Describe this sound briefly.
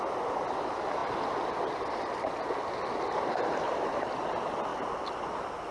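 Steady rushing of a fast-flowing river, with a few faint, short clicks scattered through it.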